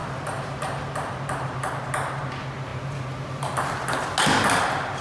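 Table tennis rally: the ball clicking off the bats and the table in a quick run of about three hits a second. About four and a half seconds in comes one louder, longer burst of noise.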